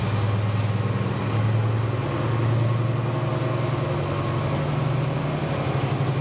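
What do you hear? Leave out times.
Freightliner Class 70 diesel locomotive's V16 engine droning steadily as it hauls a container train slowly past, its pitch shifting slightly. Container wagons rumble along behind it.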